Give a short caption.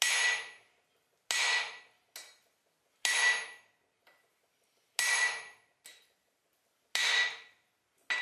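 Hand hammer striking a flatter held on hot mild steel on the anvil, each blow ringing.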